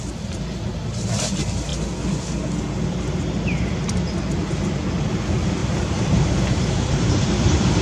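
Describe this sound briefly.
Low rumble of an approaching vehicle, growing steadily louder.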